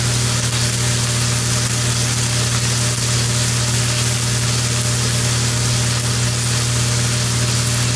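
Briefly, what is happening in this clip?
Steak and sliced mushrooms sizzling gently in butter in a cast iron skillet, a steady soft frying hiss. Under it runs a constant low hum.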